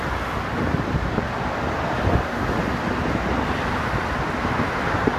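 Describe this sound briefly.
Wind buffeting the microphone in irregular gusts, with low thumps over a steady rushing noise.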